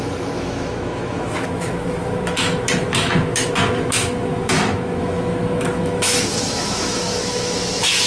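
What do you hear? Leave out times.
The stainless-steel toilet in a Metro-North M7 rail car flushing.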